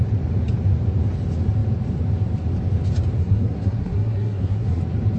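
Steady low rumble of a car's cabin with the car running, with a faint steady hum and a few faint ticks.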